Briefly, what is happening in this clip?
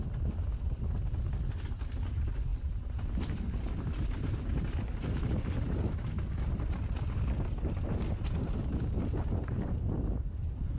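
Wind buffeting a GoPro microphone on a fast descent of a Canyon Strive enduro mountain bike. Through it run frequent clicks and knocks of the bike rattling over rough trail.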